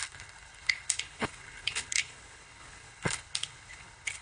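Mustard seeds popping in hot oil in a frying pan: about half a dozen sharp, irregular pops. The seeds are crackling for a tadka (tempering), the sign that they are ready for the other ingredients.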